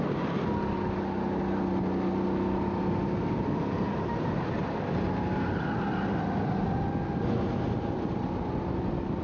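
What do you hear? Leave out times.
Race kart engine running hard at speed, heard onboard, its note rising and falling a little as the kart laps the track. A dense rush of wind and engine noise lies under it.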